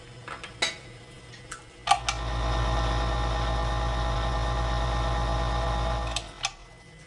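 A few light clicks, then a machine hum that runs steadily for about four seconds, starting about two seconds in and stopping suddenly, with a click as it stops.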